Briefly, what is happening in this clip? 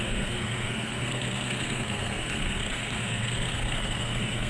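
A motor running steadily at idle with a low, even hum, under a steady rushing noise.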